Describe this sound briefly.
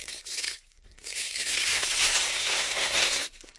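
Red Velcro (hook-and-loop) strips being peeled apart by hand with a rasping rip.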